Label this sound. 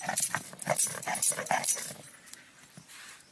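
grinding stone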